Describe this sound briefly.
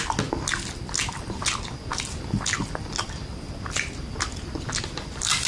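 Close-up eating sounds: a person chewing with the mouth open, with many irregular wet clicks and smacks of the lips and tongue, as chicken, egg and gravy rice are eaten by hand.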